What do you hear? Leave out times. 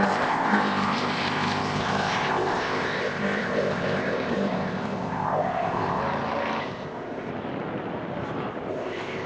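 Historic racing cars' engines running hard past a circuit corner, one after another, their pitch climbing and dropping with gear changes and throttle.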